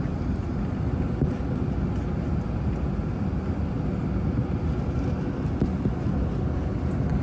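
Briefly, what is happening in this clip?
Steady low rumble of an Airbus A380's passenger cabin in flight, engine and airflow noise.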